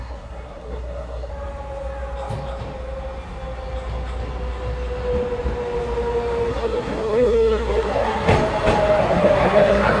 Fulong Station, Gongliao Dist., New Taipei City - At railway platforms
At railway platforms, The train arrived at the station
Zoom H4n+ Rode NT4